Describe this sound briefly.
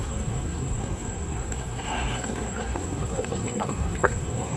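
Water lapping and sloshing gently at the surface among lily pads, with a low wind rumble on the microphone.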